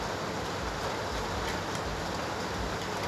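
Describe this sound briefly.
Steady background hiss throughout.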